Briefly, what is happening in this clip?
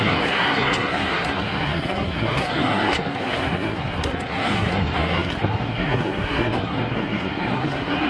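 Boeing 737-300's CFM56 turbofan engines running at taxi power: a steady jet rush with a thin whine.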